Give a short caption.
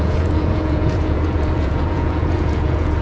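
A steady low mechanical rumble with a faint droning hum.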